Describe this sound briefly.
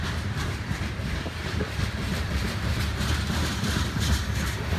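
Freight cars of a Norfolk Southern manifest train rolling past close by: a steady, loud rumble of steel wheels on rail with a rapid run of clicks as the cars go over the track.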